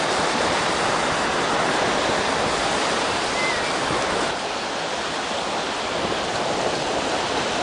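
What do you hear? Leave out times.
Surf washing onto a sandy beach: a steady rushing with slow, gentle swells in level.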